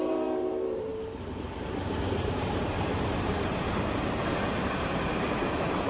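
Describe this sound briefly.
Norfolk Southern diesel locomotive horn sounding short blasts.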